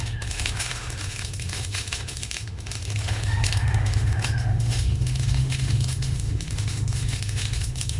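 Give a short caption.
Small plastic instant-noodle seasoning sachets crinkling and rustling in the hands as they are torn, shaken and squeezed out, in many short sharp crackles.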